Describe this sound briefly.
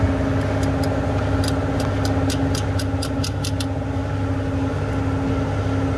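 A steady machine drone runs throughout.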